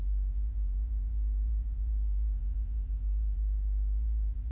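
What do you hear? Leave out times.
Steady electrical mains hum: a constant low buzz at about 50 Hz with its overtones, picked up by the recording microphone.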